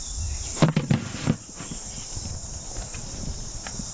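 Steady high-pitched chirring of insects, with a cluster of sharp knocks and thumps about a second in over low rumbling handling noise.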